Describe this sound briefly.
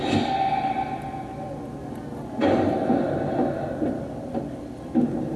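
Television soundtrack under the programme's talk.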